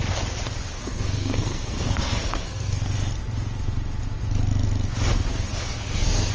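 Domestic cat purring close up while being stroked, the low purr swelling and easing with each breath, about every second and a half. A couple of faint short clicks come about two seconds in.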